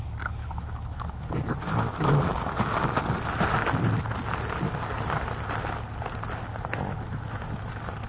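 Irregular crunching and crackling from an unseen source, with a sharp click about half a second in, building to a dense patch in the middle and tapering off near the end. The recordist presents it as a sasquatch eating.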